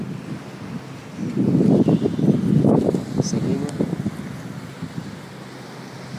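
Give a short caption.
Wind buffeting a phone's microphone on a rocky seashore.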